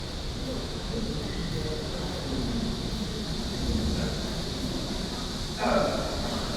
護國宮, Bade Dist., Taoyuan City - In the temple
In the temple, Cicadas, Birds
八德區, 桃園市, 臺灣, 5 July 2017